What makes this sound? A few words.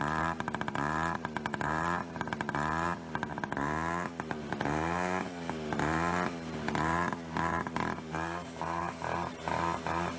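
moped engine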